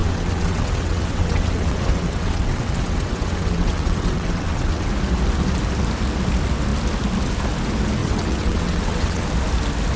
Gdańsk, Polska - IKM picnic 3
Dźwięki nagrano podczas pikniku zrealizowanego przez Instytut Kultury Miejskiej.
Nagrania dokonano z wykorzystaniem mikrofonów kontaktowych.
Poland, 11 August 2018, 14:13